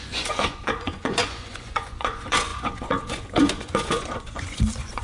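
Irregular light metal clicks and scrapes as a Predator 212 engine's crankshaft is worked by hand out of the crankcase past the connecting rod, with one dull knock about four and a half seconds in.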